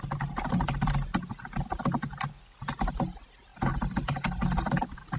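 Computer keyboard typing: quick runs of key clicks, broken by a couple of brief pauses a little after halfway.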